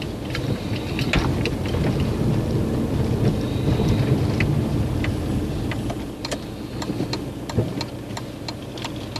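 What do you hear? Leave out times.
Car engine and road noise heard from inside the cabin while driving.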